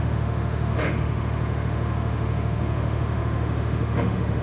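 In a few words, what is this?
baler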